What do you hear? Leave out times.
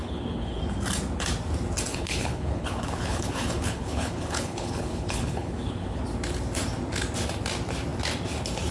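Scissors cutting coloured chart paper into strips: a long run of repeated snips through the sheet.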